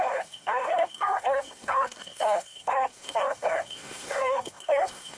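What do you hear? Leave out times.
Beagles barking in full cry as they run a rabbit's track: a quick, almost unbroken string of barks with only brief pauses.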